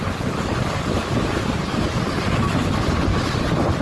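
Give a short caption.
Rough ocean surf breaking on the beach: a steady wash of waves with several louder breaks, and wind buffeting the microphone.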